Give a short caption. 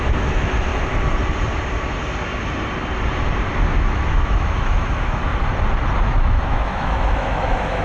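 Boeing 767-300ER twin turbofan jet engines at taxi thrust.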